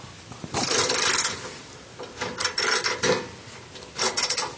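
Ratchet of a small socket wrench clicking in three short runs as it is swung back and forth, backing a screw out of the back panel of a vacuum-tube TV cabinet.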